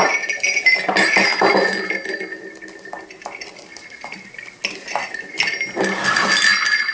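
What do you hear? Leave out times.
Antique sleigh bells on a leather strap jingling and rattling in repeated short bursts as the strap is handled and shifted, with small clicks and knocks of handling.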